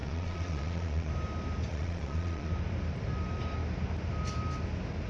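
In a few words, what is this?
construction site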